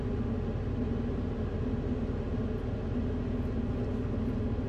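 Steady machine hum with a constant hiss, unchanging throughout.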